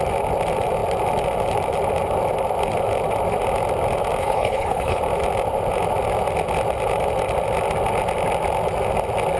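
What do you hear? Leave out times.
Steady roar of wind on a camera riding on a road bike at over 20 mph, with a low rumble under it and only a couple of brief dips.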